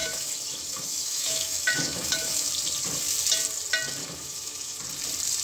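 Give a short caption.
Sliced onions sizzling in hot oil in an aluminium pot, being fried toward golden brown.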